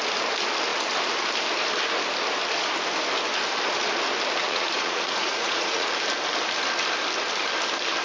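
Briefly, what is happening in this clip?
Steady rain falling, heard through an open window: a dense, even hiss of many drops.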